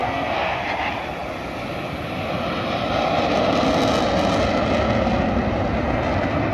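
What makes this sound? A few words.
jet aircraft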